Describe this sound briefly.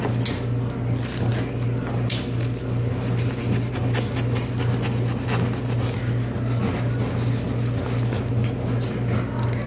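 A box cutter blade cutting through hardened paper clay in repeated short scratchy strokes, with a few sharper clicks, over a steady low hum.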